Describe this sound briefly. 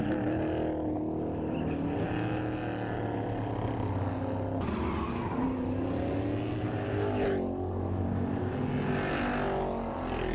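Pickup-bodied oval race trucks running hard past the trackside, their engines rising and falling in pitch as each pack goes by, several times over.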